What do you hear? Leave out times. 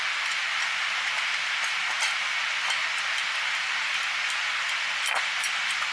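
Two cats eating from stainless steel bowls: a few light clicks.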